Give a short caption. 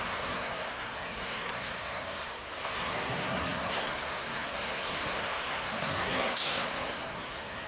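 Waves washing in on a shingle beach, with wind on the microphone.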